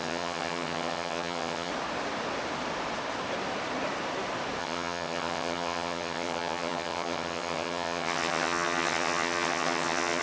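Steady rush of whitewater from a slalom canoe-kayak course. About eight seconds in it abruptly steps up louder and brighter, as the sound of a second recording of the rapids is added.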